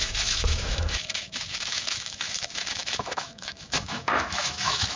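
Plastic bubble-wrap pouches crinkling and rustling as they are handled, a faint run of scattered small crackles.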